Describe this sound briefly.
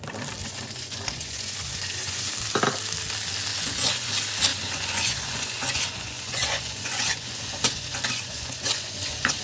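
Food sizzling as it fries in a pan.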